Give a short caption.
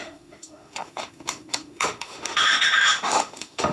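Eating at a table: irregular small clicks and clinks of a utensil against a bowl and plastic food containers.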